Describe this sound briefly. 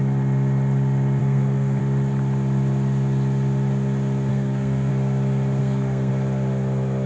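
A boat's outboard motor running steadily at cruising speed.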